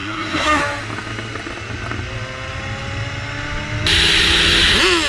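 Sport motorcycle engine running at speed with wind noise: under a second in its pitch drops, then climbs slowly as it pulls. After a cut about four seconds in, another sport bike's engine with stronger wind rush, and a quick rev a second later that rises sharply and falls back.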